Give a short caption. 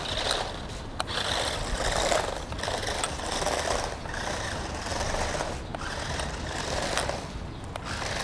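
Hot Wheels RC Supercharged Shark toy car's electric motor whirring as it drives, its toothed wheels scraping over stone paving, surging and dropping in short spurts.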